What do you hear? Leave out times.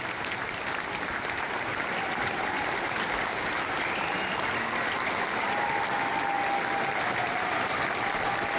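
A large audience applauding steadily, many hands clapping at once, growing a little louder through the stretch.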